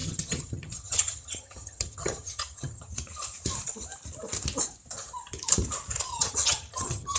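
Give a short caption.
Month-old wolfdog puppies whimpering and squeaking in many short high cries, in bunches.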